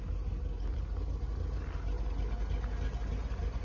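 1963 Chevrolet Corvette C2 Stingray's 340-hp 327 cubic-inch V8 idling steadily, purring smoothly.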